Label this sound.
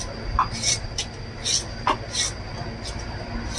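knife cutting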